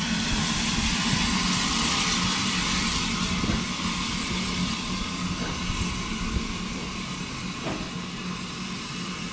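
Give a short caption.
Saddle-tank steam locomotive passing with a freight train.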